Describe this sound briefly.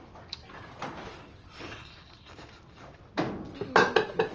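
Eating at a floor meal: chewing and sucking meat off braised goat knuckle bones, with scattered light clicks of chopsticks and china bowls.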